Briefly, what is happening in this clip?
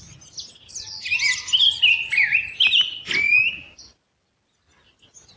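A black-and-yellow grosbeak.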